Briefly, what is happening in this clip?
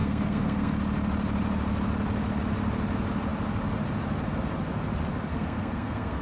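2019 International MV rollback truck's Cummins diesel engine idling steadily.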